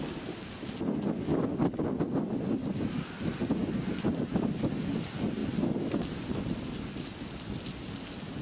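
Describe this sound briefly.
Steady vehicle hum and road noise heard from inside the cab.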